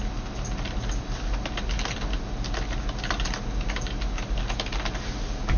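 Typing on a computer keyboard: a quick, irregular run of key clicks as a line of text is entered, over a steady low hum.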